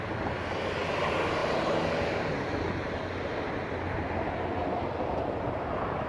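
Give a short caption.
City street traffic: a motor vehicle passes close.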